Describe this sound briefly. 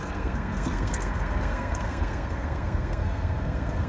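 Steady low rumble of a car's engine and tyres heard from inside the cabin while driving, with scattered faint clicks and rattles.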